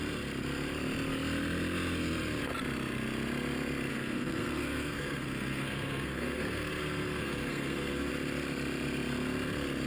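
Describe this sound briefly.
Four-stroke single-cylinder dirt bike engine on a Timbersled snowbike running under load through deep snow, its pitch rising and falling with the throttle.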